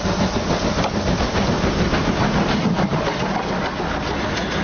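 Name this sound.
steam train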